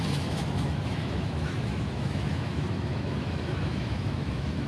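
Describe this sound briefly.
Freight cars of a Union Pacific train, covered hoppers and tank cars, rolling past at close range: a steady, loud rumble of steel wheels on the rail.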